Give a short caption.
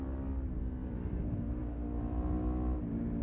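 1993 Suzuki GS500E's air-cooled parallel-twin engine through a Takkoni slip-on exhaust with its dB killer fitted, heard on board while riding.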